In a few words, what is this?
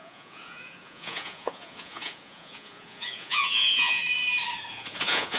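rooster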